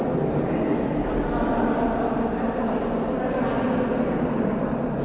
Soundscapes > Indoors
AMB INT walla Iglesia Castillo Peniscola 2506071
Interior ambience inside one of the Peñíscola's Castle rooms, with visitors talking in the distance, inside a really reverberant space. You can hear the outside birds (the door was open). Recorded using the Sony PCM M10 internal mics (no fur). High gain mode. Gain wheel around 3 or 4.